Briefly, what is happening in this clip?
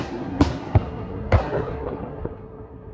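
Fireworks going off: a long run of sharp bangs at irregular intervals, often several in quick succession, each trailing off in an echo.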